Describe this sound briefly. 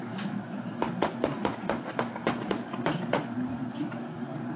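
Light sharp clicks of a playing piece and fingertip tapping square by square across a plastic Mall Madness game board, counting out a move.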